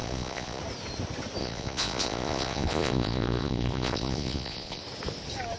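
Horses moving about a dirt corral: soft hoof steps and a few short knocks over outdoor background noise.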